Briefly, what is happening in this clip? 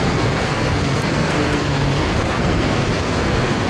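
Steady, even rush of sea surf and wind outdoors, with no distinct events.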